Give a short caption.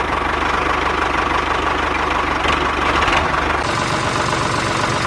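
Miniature homemade toy tractor running steadily with an engine-like hum and fast, even pulsing, broken by a couple of abrupt cuts.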